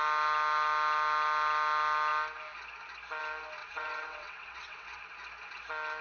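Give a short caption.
QSI Titan sound decoder in an HO-scale model diesel locomotive playing its ALCO 244 sound file through the model's small speaker.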